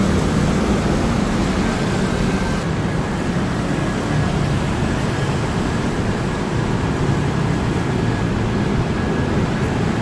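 Steady city street traffic noise: cars running past on the road.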